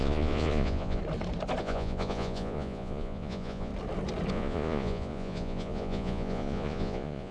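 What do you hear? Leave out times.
Mountain bike rolling down a dirt trail.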